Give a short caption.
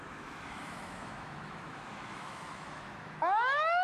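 Emergency sirens of a fire engine and an ambulance setting off on a run.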